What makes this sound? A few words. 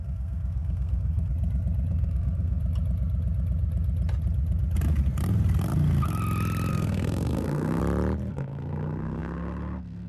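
motorcycle engine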